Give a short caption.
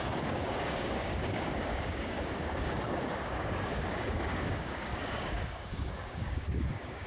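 Small sea waves breaking and washing up a sandy beach.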